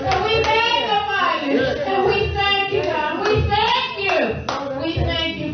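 A woman's voice singing into a microphone in long, gliding, held phrases, with hands clapping along in sharp, uneven claps.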